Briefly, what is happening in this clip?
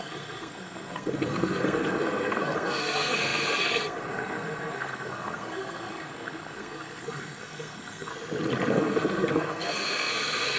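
Scuba diver breathing through a regulator underwater.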